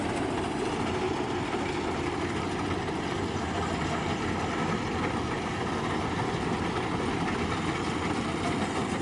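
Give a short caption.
Maxxi Bimo Xtreme rice combine harvester running steadily at working speed as it cuts and threshes rice: a constant engine drone with a steady hum over the machinery's rumble.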